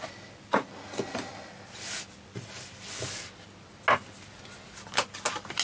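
Tarot cards being handled and laid on a wooden tabletop: a few sharp single taps, the loudest about four seconds in, then a quick run of lighter clicks near the end as a card is drawn and set down.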